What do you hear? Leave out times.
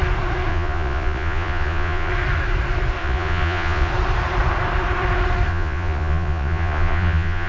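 Wind rumbling on the microphone of a camera on a moving bicycle, with a steady hum over it and no breaks.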